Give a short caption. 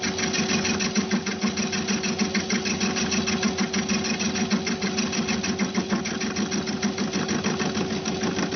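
Myford lathe running at about 390 rpm with an end mill in the chuck, milling a workpiece on the carriage: a steady machine hum with a fast, even pulsing from the cut and a constant high whine.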